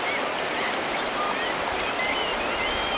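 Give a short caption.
Shallow river running steadily over gravel, with birds giving many short, arched chirping calls throughout.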